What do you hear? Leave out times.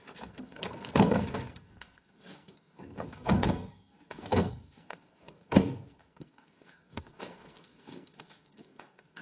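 Foam ICF blocks and rebar being handled and set in place: irregular knocks and thunks with rubbing and scraping of foam.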